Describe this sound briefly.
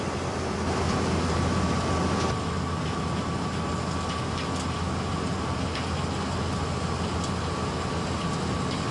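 Sand making plant running.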